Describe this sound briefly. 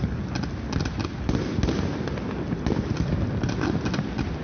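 Fireworks display: a steady run of bangs from bursting shells with crackle between them.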